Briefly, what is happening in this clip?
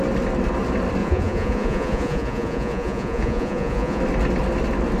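Diesel engine of a heavy vehicle running steadily at an even speed while driving, heard close up from on board.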